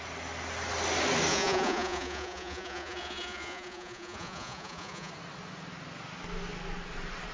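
Road traffic: a motor vehicle passes, loudest about a second in, followed by steady traffic noise with a low engine hum. The sound cuts off suddenly just before the end.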